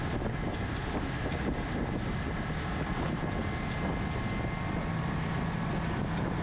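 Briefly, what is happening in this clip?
A motorboat's engine running underway, with wind buffeting the microphone.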